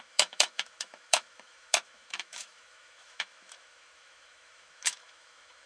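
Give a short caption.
Cut plywood parts knocking and clacking against each other and the wooden workbench as they are handled and set down: a quick run of about a dozen sharp knocks.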